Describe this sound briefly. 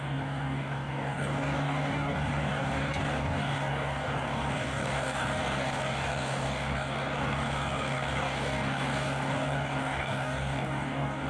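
Diesel engines running steadily as a Komatsu hydraulic excavator digs and loads soil into a six-wheel dump truck standing beside it, with a steady low engine hum throughout.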